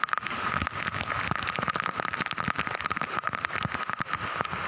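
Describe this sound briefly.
Heavy monsoon rain falling, a dense patter of drops hitting close by, with a steady high tone running underneath.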